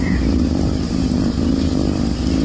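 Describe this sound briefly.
Short animal calls.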